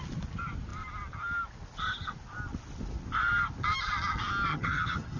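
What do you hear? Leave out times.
A flock of wild geese honking: many short calls overlapping, coming in clusters, with wind rumbling on the microphone.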